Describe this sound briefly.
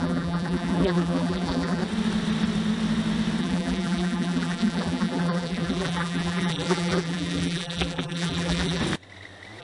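Blade 350QX quadcopter's motors and propellers buzzing steadily, heard from its onboard camera.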